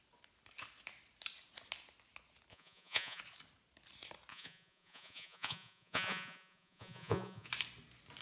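Tarot cards being handled and laid out on a table: a run of short, crisp snaps, flicks and slides of card stock, busiest in the last couple of seconds.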